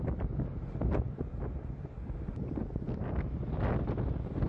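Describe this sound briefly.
Wind buffeting the microphone: a loud, gusty rumble that rises and falls unevenly.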